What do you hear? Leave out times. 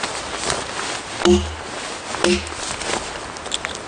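Axe chopping branch stubs off a felled log: three sharp, widely spaced strikes, each with a brief ring.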